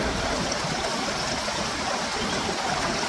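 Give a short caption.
Shallow rocky stream flowing and trickling steadily.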